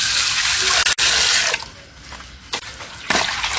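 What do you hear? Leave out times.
Tap water running and splashing into an aluminium bowl as scored fish is rinsed by hand.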